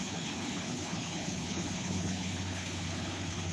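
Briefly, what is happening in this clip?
Kubota rice combine harvester running steadily as it cuts and threshes rice, its engine giving an even, low drone.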